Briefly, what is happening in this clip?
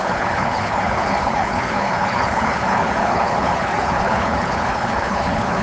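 Steady outdoor background noise with a few faint short chirps.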